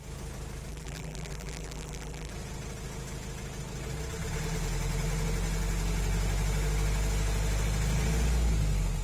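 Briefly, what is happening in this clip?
Mahindra CJ3B Jeep's DI diesel engine running just after its first start following a month of standing.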